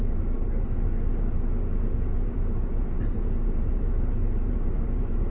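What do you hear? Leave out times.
Steady engine and road noise inside a moving bus: a constant low rumble with an even hum.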